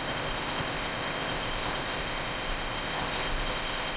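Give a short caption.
Night insects calling.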